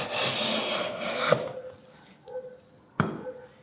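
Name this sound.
hand plane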